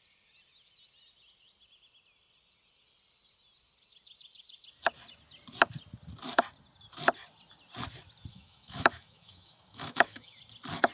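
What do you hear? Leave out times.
Small birds singing and chirping throughout.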